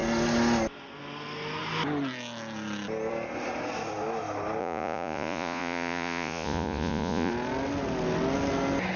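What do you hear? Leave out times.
Race-prepared Hyundai Genesis Coupe's V6 engine at full throttle, revving up and dropping back over and over as it shifts gears through the corners. The sound jumps abruptly several times from one stretch of driving to another.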